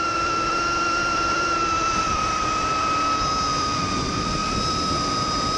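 Vortex 250 Pro FPV quadcopter's brushless motors and HQ 5x4x4 propellers whining steadily in flight on a 4S battery. The pitch sags slightly through the middle and rises again near the end, over rough wind noise.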